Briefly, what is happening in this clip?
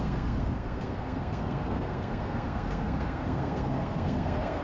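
Wind buffeting the microphone over choppy bay water lapping against a rocky seawall: a steady low rumble with a wash of waves.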